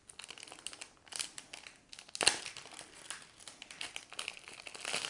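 A plastic holographic foil pouch crinkling as it is handled, in irregular crackles, with a sharper rustle about halfway through.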